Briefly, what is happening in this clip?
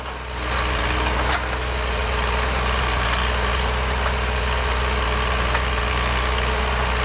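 Diesel engines of a backhoe loader and a tracked excavator running steadily while they dig, a loud, even, deep drone with a few steady higher tones over it.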